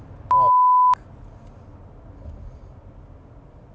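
A steady censor bleep about half a second in, masking a swear word for just over half a second. Around it, the low steady road rumble of a Lexus LS 400 on the move, heard from inside the cabin.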